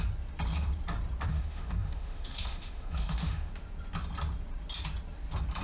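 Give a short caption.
Ratchet head of a basket wine press being worked by its lever to press fermented red-grape pomace.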